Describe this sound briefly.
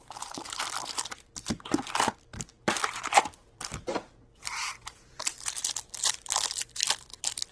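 A cardboard hobby box being opened and foil wrappers of 2019-20 Upper Deck Series Two hockey card packs crinkled and torn open by hand.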